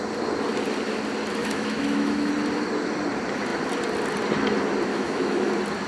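A steady motor drone with a low, even hum; a slightly higher tone joins for a second or so in the middle.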